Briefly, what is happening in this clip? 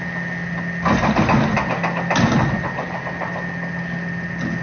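Automated side-loader garbage trucks at work: diesel engines running and a steady whining hydraulic pump as the arm lifts and dumps a wheeled cart, the whine rising as the arm goes up, with clanks as the cart is shaken out and set down.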